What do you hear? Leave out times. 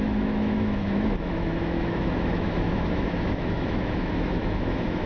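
MG ZR's engine at racing speed, heard from inside the cabin. The revs climb and drop with the gears.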